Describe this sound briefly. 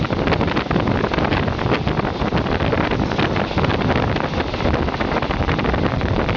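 Wind rushing over the microphone from the window of a moving passenger train, with the train's running noise underneath; a steady loud roar with no breaks.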